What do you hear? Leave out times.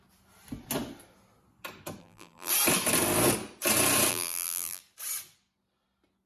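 A compressed-air blow gun hisses in about five short bursts.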